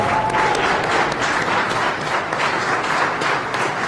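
Steady, dense applause from the mission control team, likely marking the first-stage booster's landing and orbit insertion.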